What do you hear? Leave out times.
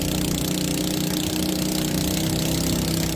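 Small fishing boat's engine running steadily at a constant pitch under way, over a rush of water and wind.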